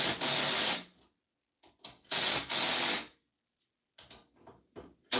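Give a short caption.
Cordless drill driving lag bolts through a steel barn-door rail into the wall studs.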